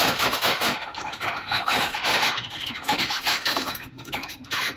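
Ice cubes clattering and clinking as they are scooped out of a countertop ice maker, a dense run of rapid rattles.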